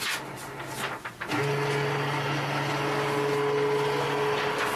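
Canon PIXMA MG2524 flatbed scanner running a scan: a sharp click, then about a second and a half in the scan motor starts a steady hum as it drives the scan head under the glass, stopping just before the end.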